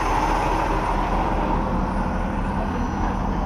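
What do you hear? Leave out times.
Heavy diesel truck engine idling, a steady, loud, even running sound.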